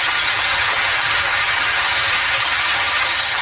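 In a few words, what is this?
applause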